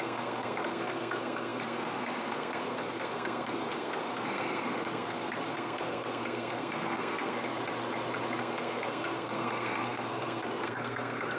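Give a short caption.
Gakken low-temperature-differential Stirling engine running, its mechanism giving a faint, steady, rapid ticking.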